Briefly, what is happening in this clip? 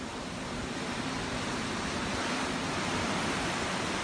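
Ocean waves.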